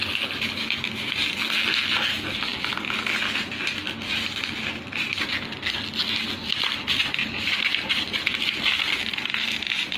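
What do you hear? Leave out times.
Yellow Labrador retriever chewing on a plastic bottle held in a hand: continuous crinkling and crackling of the plastic.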